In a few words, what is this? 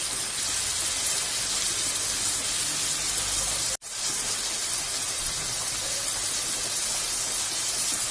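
frying pan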